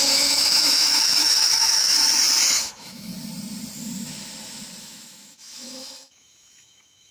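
Russell's viper giving a long, loud defensive hiss for about three seconds, then a quieter, lower hiss. This is a warning to keep away. The sound cuts off suddenly about two-thirds of the way through.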